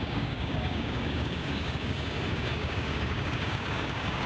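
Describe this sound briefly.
Heritage passenger carriages rolling steadily past at speed, wheels running and clattering over the rails.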